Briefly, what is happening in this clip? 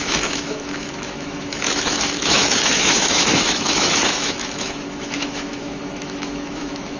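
Clear plastic zip-lock freezer bag crinkling as it is handled and filled with shredded chicken, in about four separate bursts with a few small clicks between.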